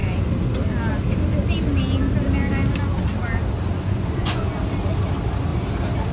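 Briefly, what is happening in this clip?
Steady low background rumble with faint, indistinct voices of other people talking and a few soft clicks.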